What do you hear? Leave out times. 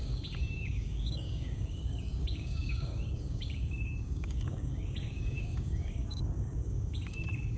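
Birds calling repeatedly in a mangrove wetland.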